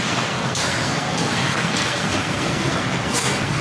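Steady low background noise of a large indoor hall, with a couple of faint clicks and no distinct event.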